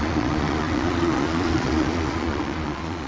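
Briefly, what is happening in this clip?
Tram passing by.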